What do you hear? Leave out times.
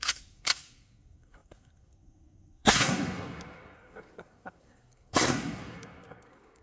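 Beretta 1301 semi-automatic 12-gauge shotgun firing Brenneke Black Magic 3-inch magnum slugs.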